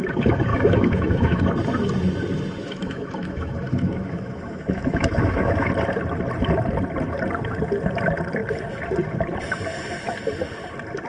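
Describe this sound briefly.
Scuba divers' exhaled bubbles gurgling and rumbling, heard underwater as a muffled, uneven rumble with repeated surges.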